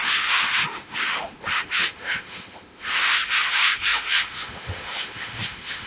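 Hand wiping across a laminate floor in rubbing strokes, two long ones and several shorter ones.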